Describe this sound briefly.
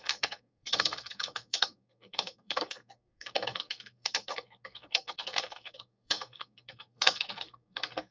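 Typing on a computer keyboard in quick runs of keystrokes.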